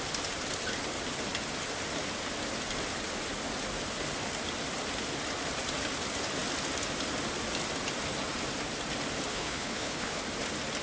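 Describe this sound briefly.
Heavy rain falling steadily: an even hiss of dense drops, flecked with many small drop ticks.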